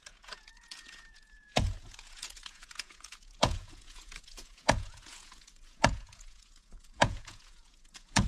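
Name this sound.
hand tool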